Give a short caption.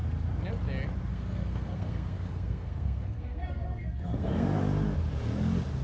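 Can-Am Renegade 1000 XMR ATV's V-twin engine running under load as the quad churns through deep lake water, its pitch rising and falling repeatedly with the throttle.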